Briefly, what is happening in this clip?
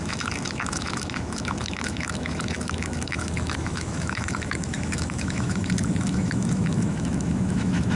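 Groundhog biting and chewing a crisp snack held right up to it, a quick run of small sharp crunches.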